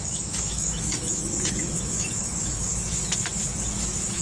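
A hoe chopping into dry soil in several sharp strikes, at irregular intervals, over a steady high-pitched insect trill.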